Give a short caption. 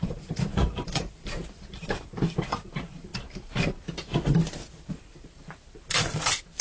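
Irregular light clicks, taps and knocks from handling fabric and small tools at a sewing machine.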